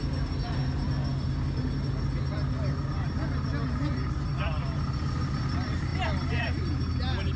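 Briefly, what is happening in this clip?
A car engine running steadily at low revs close by.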